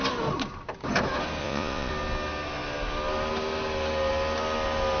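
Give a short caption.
Electric window motor and regulator in a Land Rover Discovery 2 passenger door, run as a test after its broken plastic wheel was tied back together with a tie wrap.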